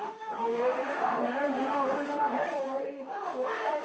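Several voices talking over one another in a steady stream of overlapping chatter, slightly louder than the single-voice speech around it, from a projected film's soundtrack.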